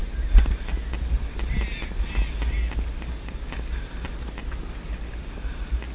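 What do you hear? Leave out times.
Wind buffeting a GoPro action camera's microphone with a steady low rumble, over the rattle and crunch of a bicycle rolling on a gravel and dirt forest road.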